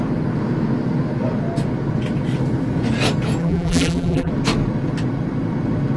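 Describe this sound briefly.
ZiU-682G trolleybus running along a road: a steady hum with road noise and a few sharp clicks and rattles.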